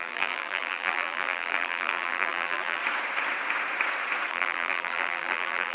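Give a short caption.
Applause from the deputies in a parliament chamber: many hands clapping together in a steady, sustained ovation that breaks out all at once.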